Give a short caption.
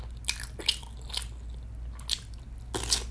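Close-miked eating: steady chewing, with bites into crunchy chonggak radish kimchi.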